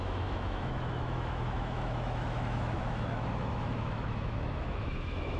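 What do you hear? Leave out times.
Steady engine, tyre and wind noise of a car driving along a highway.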